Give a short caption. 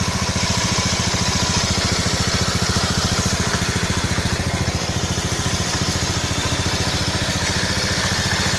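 Honda Vario 110 FI scooter's single-cylinder fuel-injected four-stroke engine idling steadily, with an even low pulse, heard close to the muffler.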